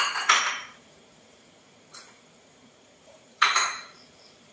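Dinner plates clinking as they are set down on a kitchen counter: two loud clatters in quick succession right at the start, a faint tap about one and a half seconds in, and another loud clatter near the end.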